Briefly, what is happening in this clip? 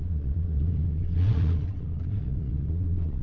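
Steady low engine and road rumble heard inside the cab of a truck driving slowly.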